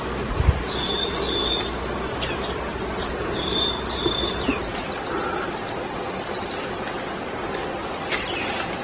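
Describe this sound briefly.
Wild birds singing.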